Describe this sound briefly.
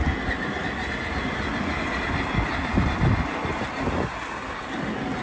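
Battery-powered ride-on toy car rolling along a paved road: a steady noisy hiss over an uneven low rumble.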